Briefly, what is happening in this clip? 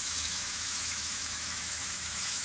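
Horse mackerel sizzling as they fry in a pan of hot sunflower oil: a steady hiss.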